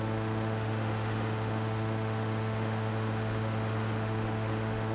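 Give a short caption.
Ranger gyrocopter's engine and pusher propeller running steadily in flight: a constant low hum with overtones, over a rush of air in the open cockpit.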